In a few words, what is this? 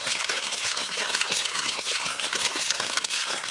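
pouring water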